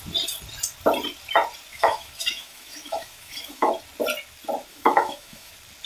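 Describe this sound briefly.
Wooden spatula stirring a thick, sticky sauce in a nonstick frying pan: soft, irregular squelching and scraping strokes.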